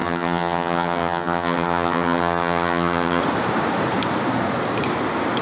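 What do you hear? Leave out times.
Steady, even background noise with no speech.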